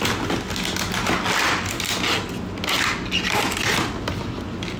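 Paperboard headphone box being opened by hand and its inner tray slid out: an irregular run of rustles, scrapes and clicks of cardboard handling.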